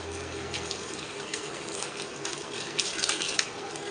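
Tamarind water poured from a steel bowl through a wire-mesh strainer, splashing and trickling steadily, a little louder about three seconds in.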